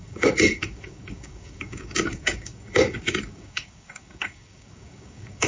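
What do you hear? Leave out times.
Light metallic clicks and ticks from a pick and tension tool working the levers inside a Forge 5-lever British Standard mortice deadlock during picking: irregular faint clicks, a few louder ones, with no steady rhythm.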